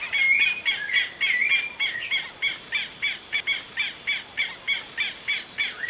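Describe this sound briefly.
Birds singing: a warbling phrase of short notes repeated several times.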